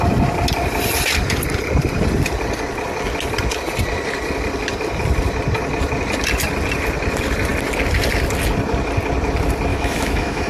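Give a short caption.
Steady engine hum with a couple of faint steady tones, with scattered short, sharp clicks.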